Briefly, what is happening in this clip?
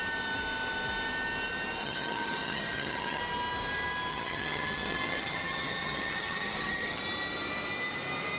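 2009 Subaru WRX's turbocharged flat-four engine and drivetrain running hard on a chassis dyno, a loud steady whine climbing in pitch.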